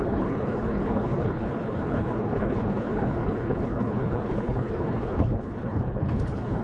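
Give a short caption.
Steady road and engine noise of a car cruising at highway speed, heard from inside the cabin.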